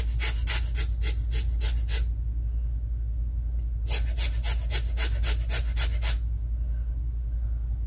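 Lemon rubbed back and forth against a metal rasp zester, grating off the peel in quick scraping strokes about four a second. Two runs of a couple of seconds each, with a short pause between.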